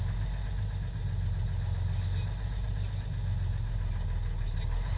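Praga V3S truck's air-cooled six-cylinder diesel engine idling steadily, heard from inside the cab with a deep, even low hum.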